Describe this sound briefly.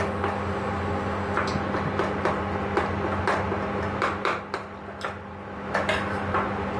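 Metal spoon stirring minced pork in a ceramic bowl, clinking and scraping against the bowl in irregular clicks. A steady low hum runs underneath.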